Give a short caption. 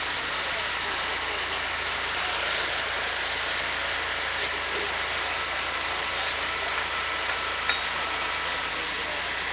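Engine of a power-washing rig running steadily.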